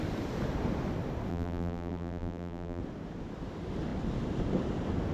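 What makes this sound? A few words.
ocean waves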